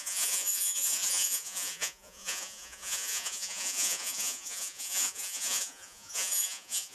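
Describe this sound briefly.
Clear plastic parts bag crinkling and the small hardware inside it clinking as it is handled.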